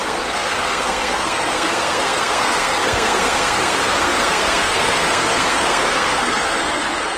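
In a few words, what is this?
running water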